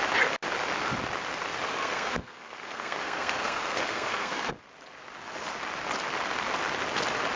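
Steady rain with wind on the microphone, a dense rushing noise. It drops away sharply twice, about two and four and a half seconds in, and swells back each time.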